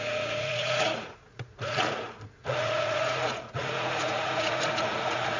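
Electric stick blender whirring in a crockpot of soap oils mixed with cooked oatmeal and oat milk, run in about four bursts with brief stops between.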